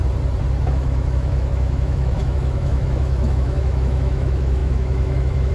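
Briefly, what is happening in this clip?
Volvo B7TL double-decker bus's six-cylinder diesel engine and driveline running under way, heard from inside the passenger saloon.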